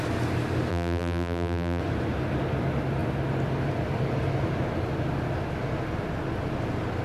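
Steady low engine drone of the tugboats towing a floating crane vessel out of harbour.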